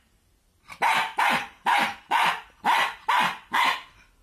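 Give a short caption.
German Shepherd puppy barking.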